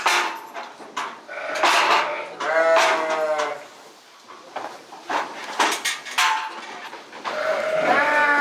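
Sheep bleating twice, once about two and a half seconds in and again near the end, with sharp clanks and knocks from the metal weighing crate as the sheep is handled into it.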